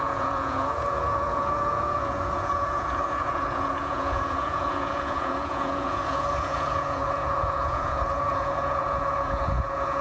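A small motor running steadily: an even whine with a lower hum under it, and a brief low bump near the end.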